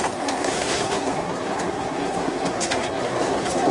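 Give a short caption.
Eurostar Italia train running slowly on the rails, heard from inside the carriage as a steady rumbling hiss.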